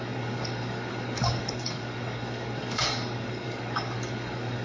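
A few short metal clicks and knocks as a grain mill attachment is fitted into the attachment hub of a KitchenAid stand mixer, the sharpest about three seconds in, over a faint steady hum.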